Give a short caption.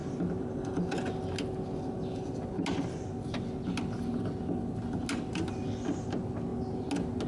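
A cutter clicking and snapping irregularly as it trims material from a plastic car door-lock housing to make room for a new actuator wire, over a steady background hum.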